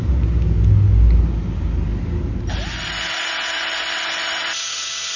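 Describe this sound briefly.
Electric drill spinning a rod to stir liquid in a plastic cup.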